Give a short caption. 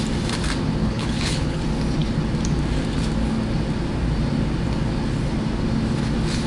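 Aluminium foil crinkling in several short spells as it is peeled back and lifted off a plate of food, over the steady low hum of an air conditioner.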